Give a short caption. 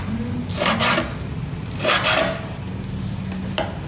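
A chef's knife slicing raw beef on a bamboo cutting board: several separate strokes as the blade draws through the meat and meets the wood.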